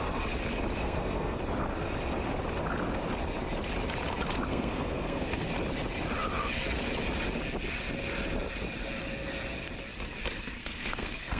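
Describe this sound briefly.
Wind rushing over an action camera's microphone and tyre noise as a mountain bike rolls along a dirt trail.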